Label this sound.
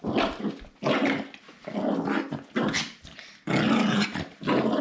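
dog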